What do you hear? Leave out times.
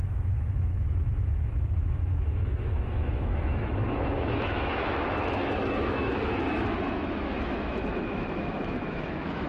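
Jet airliner passing close by.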